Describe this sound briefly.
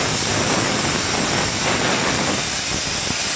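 105 A Hypertherm plasma torch on a CNC cutting table cutting mild steel plate.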